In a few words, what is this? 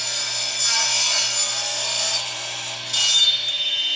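radial arm saw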